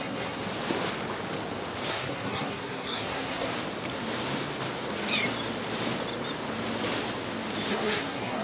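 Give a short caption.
Powerboats running through rough water: a steady engine drone under the rush of spray and waves against the hulls, with wind buffeting the microphone.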